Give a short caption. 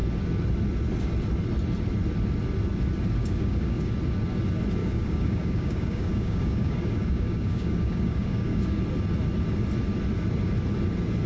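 Cabin noise of a Boeing 737-900ER rolling on the ground: a steady low rumble from its CFM56 jet engines, with a few faint steady whining tones above it. The noise stays level throughout, with no spool-up.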